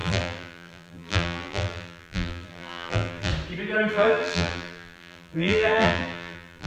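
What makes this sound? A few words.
footsteps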